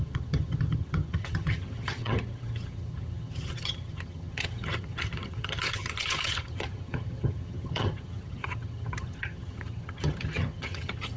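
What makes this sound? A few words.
plastic packaging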